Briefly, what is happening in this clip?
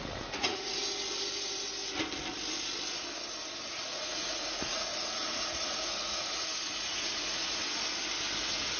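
Ultrasonic cleaner running with its tank open and brass gears in its wire basket: a steady buzzing hiss from the cleaning bath.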